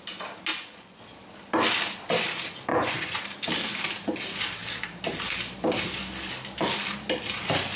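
A wooden spatula stirring whole spices and dried red chillies as they dry-roast in a frying pan with a little oil. Seeds and spatula make irregular scrapes and clicks against the pan over a light sizzle, with the steady stirring starting about one and a half seconds in.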